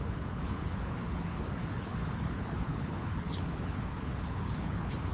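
Steady low rumble of distant road traffic, with a few faint short high chirps in the second half.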